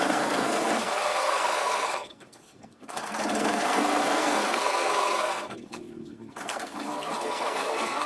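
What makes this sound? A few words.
sewing machine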